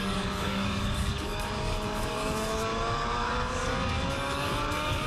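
600cc inline-four sport bike engine pulling hard, its pitch rising slowly as the bike accelerates, over heavy wind rumble on the microphone.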